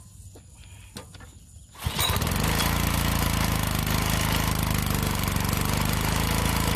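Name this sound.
pressure washer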